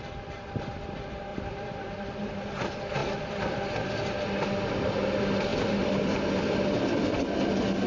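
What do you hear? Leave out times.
Czech class 113 electric locomotive hauling a passenger train, approaching along the track and growing steadily louder as it nears.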